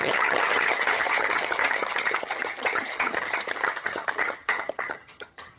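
Audience applauding: many hands clapping, loudest at the start, then tapering off over about five seconds into a few scattered claps.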